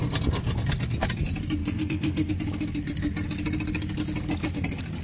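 A small fishing boat's engine running steadily at low revs: a low rumble with a steady hum that settles about one and a half seconds in.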